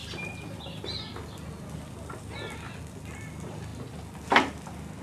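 Scattered short bird chirps over a faint steady hum, with one sharp knock about four seconds in, the loudest sound.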